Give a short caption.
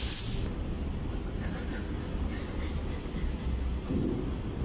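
Pencil drawing on paper on an easel board.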